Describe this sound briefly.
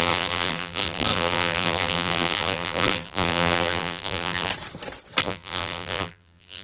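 A long multi-strand metal chain necklace with beads being handled and spread out, its chains rustling and jangling with a few sharper clinks.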